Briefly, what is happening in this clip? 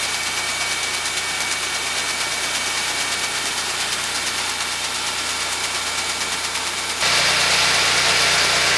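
Grain auger running and loaded, grain pouring in from the bin.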